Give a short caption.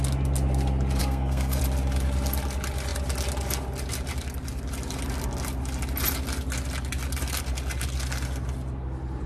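A steady low machine hum, with many light clicks and rattles of small metal hardware being handled.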